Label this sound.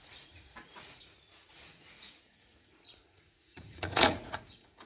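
rooster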